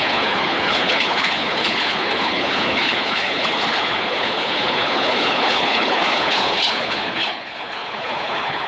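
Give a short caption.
Wagons of a container freight train rolling past close by: steady wheel-on-rail noise with a clickety-clack of wheels over the rail joints.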